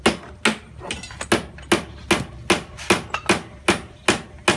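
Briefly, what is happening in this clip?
Steady hammering.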